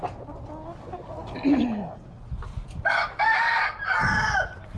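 A rooster crows once, a loud call of under two seconds about three seconds in, its last note falling in pitch. Quieter chicken calls come before it.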